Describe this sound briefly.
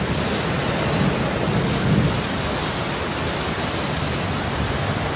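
Steady hiss of rain from a thunderstorm, with low thunder rumbling underneath.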